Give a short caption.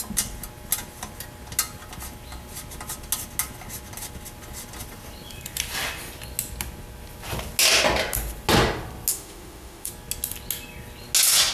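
Light plastic and metal clicks and knocks as a dipstick tube and dipstick are pushed back into a Briggs & Stratton lawn mower engine. Scattered single clicks.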